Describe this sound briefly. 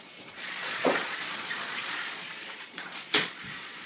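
Small toy doll stroller being pushed over a wooden floor: a faint, steady rustling hiss broken by a few light knocks.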